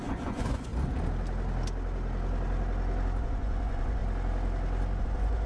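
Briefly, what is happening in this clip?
Robinson R22 helicopter's four-cylinder Lycoming piston engine starting.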